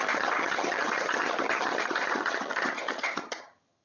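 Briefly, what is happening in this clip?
Audience applauding.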